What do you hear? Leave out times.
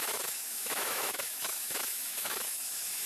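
Fiber laser cutting machine cutting sheet metal.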